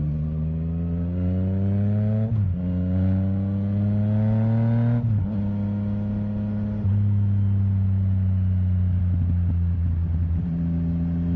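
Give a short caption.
Yamaha Tracer 900 GT's inline-three engine through an Akrapovic titanium full exhaust system with the dB killer removed, heard onboard while riding.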